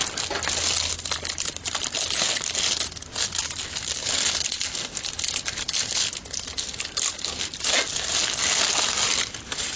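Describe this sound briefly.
Plastic bag and cardboard packaging crinkling and rustling in irregular, crackly handling noise as a cordless drill battery is unpacked from its box.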